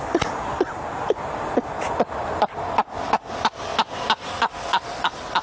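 A man laughing hard in short, sharp bursts that quicken from about two a second to about three a second.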